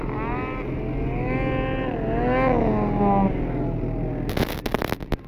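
Snowmobile engines running and revving, their pitch gliding up and down. One sled passes close, rising and then falling in pitch about two seconds in. About four seconds in, a harsh crackling rush of noise suddenly takes over.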